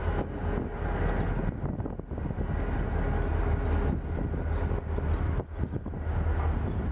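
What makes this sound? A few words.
diesel locomotive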